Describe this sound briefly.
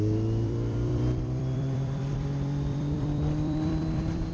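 Kawasaki Z900RS inline-four engine heard from on the bike while riding. The revs climb, hold steady, dip and climb again through the bends.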